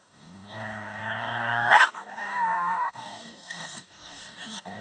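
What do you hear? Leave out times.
A dog growling aggressively at its own reflection in a mirror: about four long, wavering growls that build in loudness, each cut off by a sharp bark or snap.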